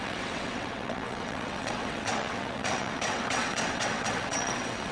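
A mallet tapping locating pins into a steel pump diffuser, so it cannot rotate in operation: about nine sharp metallic taps starting about two seconds in, quickening to roughly four a second. A low, steady machine-shop hum runs underneath.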